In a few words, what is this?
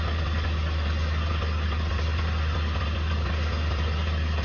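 drilling rig engine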